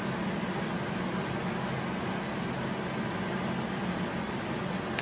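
Steady low hum with a faint hiss: background room noise, with no clear sound from the cat or the man.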